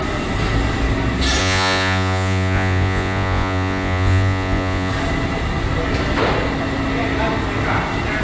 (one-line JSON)
{"title": "Athen, Central Station - station walk", "date": "2016-04-06 10:50:00", "description": "a short walk in Athens central station. This station has about the size of a local suburban train station, somehow odd for such a big city.\n(Sony PCM D50, OKM2)", "latitude": "37.99", "longitude": "23.72", "altitude": "60", "timezone": "Europe/Athens"}